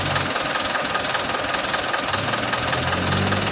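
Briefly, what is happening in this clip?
Diesel engine of earth-moving machinery running, its speed dipping and rising a few times.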